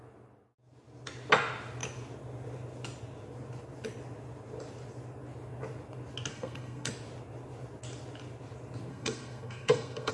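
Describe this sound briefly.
Irregular knocks and clatter of a handled wooden rolling pin and its metal frame against a marble countertop as dough is rolled and pressed, a few knocks much louder than the rest, over a steady low hum.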